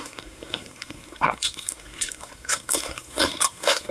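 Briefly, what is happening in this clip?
Close-miked chewing and crunching of a mouthful of rice and curry eaten by hand, with irregular crunches and wet mouth clicks.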